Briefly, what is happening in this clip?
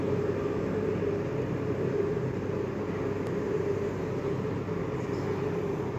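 A steady machine hum with a constant droning tone, unchanging throughout.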